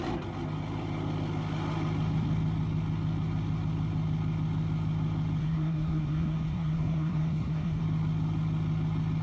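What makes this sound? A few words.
truck exhaust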